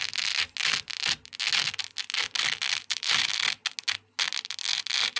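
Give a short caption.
Green loop-side hook-and-loop fabric rubbed and pulled against a black hook-side Velcro base, the hooks catching and tearing free in a dense, continuous crackle broken by brief pauses.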